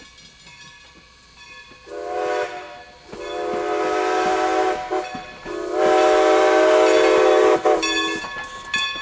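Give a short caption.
Steam whistle of Baldwin 2-8-0 locomotive No. 40, blown in several blasts.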